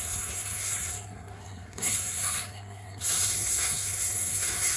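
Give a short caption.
Würth aerosol spray can hissing through its extension straw in three bursts.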